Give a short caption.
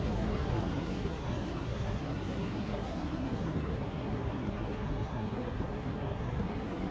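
Fast glacier-fed mountain stream rushing over rocks, heard close: a loud, steady roar of white water.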